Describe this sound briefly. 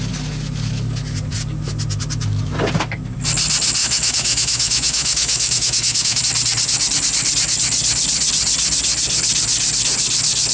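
Sandpaper rubbing on a wooden stand base, hand sanding in quick back-and-forth strokes.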